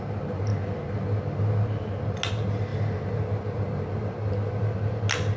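A metal spoon clinks sharply twice, about three seconds apart, as cake batter is spooned into paper cupcake cases in a muffin tray. A steady low hum runs underneath.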